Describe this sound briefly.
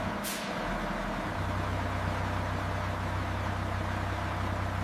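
A heavy military vehicle running while stationary: a steady airy hiss over a low hum.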